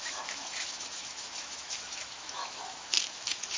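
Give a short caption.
Mute swan grazing at close range: an irregular run of short tearing and clicking sounds as its bill crops and pulls at grass.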